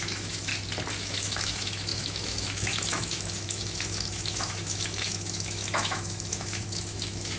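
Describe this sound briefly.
Breadcrumb-coated phyllo cheese fingers frying in a pan of hot oil, sizzling and crackling steadily.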